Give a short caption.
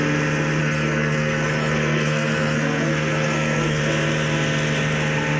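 A small river boat's engine running steadily at cruising speed, one even low note with its overtones, over the rush of water along the hull.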